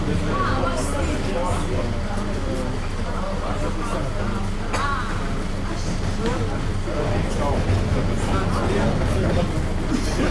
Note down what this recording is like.
street cafe, Pjazza Indipendenza, Victoria, Malta, people talking, a truck collects glass for recycling, quite rare in Malta. But this is Gozo. (SD702, DPA4060)